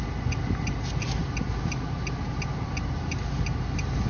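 Steady low rumble of a car idling, heard from inside the cabin, with a turn signal ticking about three times a second. Another car passes outside.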